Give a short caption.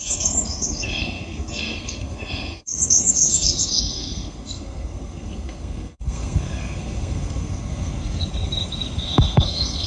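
Wild songbirds singing in woodland.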